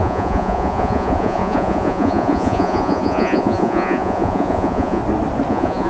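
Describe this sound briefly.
Steam locomotive working a train in the distance: a steady rumble from the engine and train.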